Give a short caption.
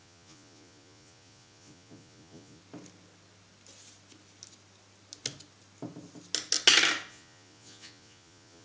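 A small screwdriver clicking and scraping against the brush spring and brush holder of a Bosch GWS660 angle grinder while prying at a worn carbon brush.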